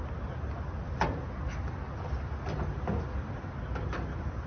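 Wind rumbling steadily on the microphone, with a few sharp knocks, the loudest about a second in.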